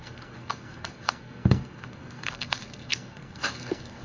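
Small foil toy blind bag crinkling and crackling as it is handled and opened, in scattered short crackles, with one dull bump a little before the middle.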